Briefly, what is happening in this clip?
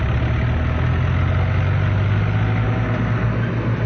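Eicher 380 tractor's diesel engine working under load, pulling a trailer loaded with soil over soft ground.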